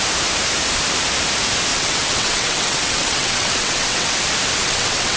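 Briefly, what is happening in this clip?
Steady, even hiss from a soundless old video transfer, with no other sound.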